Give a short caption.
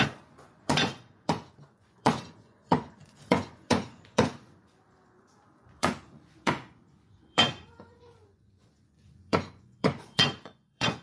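Heavy cleaver chopping on a thick round wooden chopping block, cutting lemongrass, turmeric and garlic.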